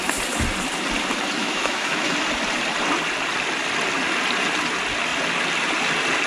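Water spilling over the edge of a low concrete weir, a steady rush.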